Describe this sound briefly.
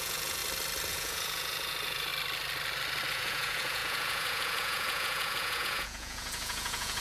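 Volkswagen 2.0 TSI turbocharged four-cylinder engine of a 2014 GTI running, with a knocking noise that the owner takes for slight rod knock.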